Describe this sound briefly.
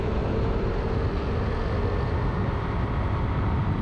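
Steady, loud wind rush and road noise on the microphone of a moving motorcycle.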